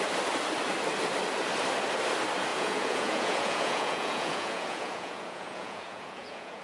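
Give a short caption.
Freight train of autorack cars rolling past, a steady wheel-on-rail noise with a rhythmic beat in places.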